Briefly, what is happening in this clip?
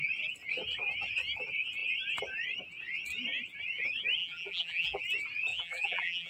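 A flock of Indian peafowl chicks peeping together, many thin high chirps overlapping into a continuous chatter, with faint scattered clicks as they peck at feed.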